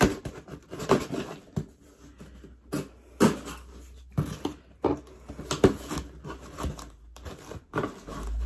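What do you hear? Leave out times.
Packing tape being ripped and a cardboard box pulled open by hand: a run of sharp crackling rips and scrapes.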